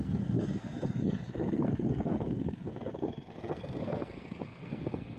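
Wind blowing across the phone's microphone, buffeting in uneven gusts with a deep, rough rumble.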